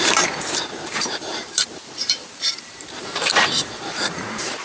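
Light metallic clicks and clinks as poppet valves are moved and handled in a bare aluminium Honda F20C cylinder head, a handful at irregular intervals.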